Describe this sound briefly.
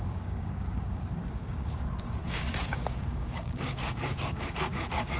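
A plastic cable tie being pulled tight around wooden poles.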